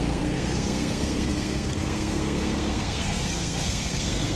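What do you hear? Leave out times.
9 hp gas racing kart engine running hard on track, its pitch rising and falling over and over as it accelerates and lifts off through the corners.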